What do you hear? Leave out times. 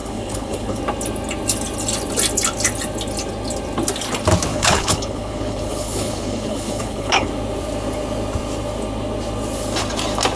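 Gas stove burner running under a kettle, a steady rushing hiss, with scattered clinks and knocks of cups, dishes and cupboard doors.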